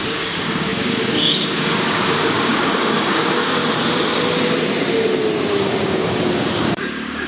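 An engine running with a steady hum under a wash of noise; the hum sinks in pitch as the engine slows, and the sound cuts off abruptly about six and a half seconds in.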